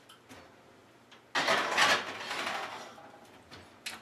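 A wall oven being loaded: a few light clicks, then about a second and a half in a sudden loud sliding, scraping rush of the oven door and rack that fades out over about two seconds.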